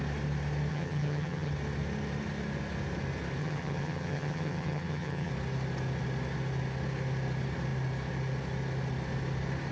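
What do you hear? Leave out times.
Motorcycle engine of a motorized tricycle, heard from inside its sidecar, running steadily as it drives along.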